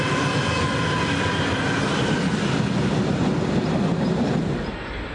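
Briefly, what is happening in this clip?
Diesel freight trains passing: locomotive engines running over a steady rumble of wheels on rail.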